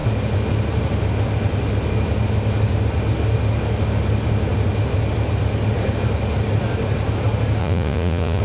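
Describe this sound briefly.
A 2011 NABI 40-SFW transit bus with a Cummins ISL9 diesel engine, running steadily, heard from inside the bus. It makes a strong low hum with a faint high steady whine above it, and the pitch neither rises nor falls.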